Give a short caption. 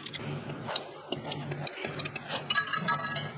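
Hand tools clicking and ticking on metal bolts and brackets of a turbocharger, in quick irregular taps.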